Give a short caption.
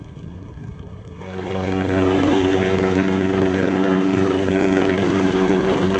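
Lake amphibian's pylon-mounted pusher propeller engine racing the plane across the water.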